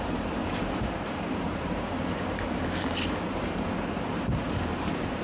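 Hands handling a cardboard headphone box: faint rustling and scraping of the cardboard, with a soft low thump about four and a half seconds in, over a steady low hum.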